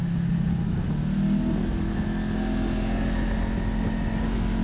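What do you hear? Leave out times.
Kawasaki KRX side-by-side's parallel-twin engine running steadily as it drives a dirt trail, its pitch rising and falling several times as the throttle comes on and off, heard from inside the open cab.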